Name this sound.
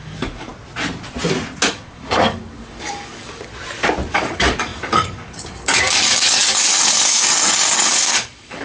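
angle grinder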